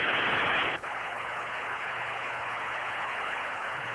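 Static hiss on the Apollo 7 spacecraft-to-ground radio link, with no voice on it. It is loud for about a second, then drops to a quieter, steady hiss with a faint low hum.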